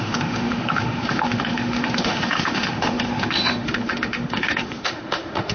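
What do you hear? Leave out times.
Tofu deep-frying in oil.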